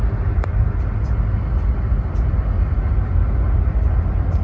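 Search-and-rescue helicopter flying close by, heard as a steady low rumble of rotor and engine.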